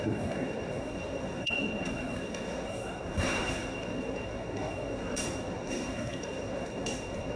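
Scattered clicks and knocks over a steady hum, with a short ringing metallic ping about a second in and a louder knock about three seconds in.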